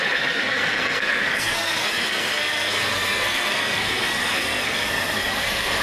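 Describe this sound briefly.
Band sawmill running with its blade cutting lengthwise through a large log: a steady, unbroken machine noise with a high whine over a hiss.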